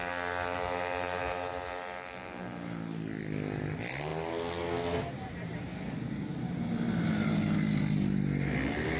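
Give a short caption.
Racing 130cc automatic scooters with single-cylinder engines revving hard as they pass, several times over. The engine note climbs as they accelerate and drops as they back off.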